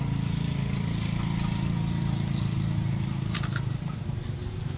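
A vehicle engine running steadily with a low hum, fading about four seconds in. A brief cluster of clicks sounds just before it fades.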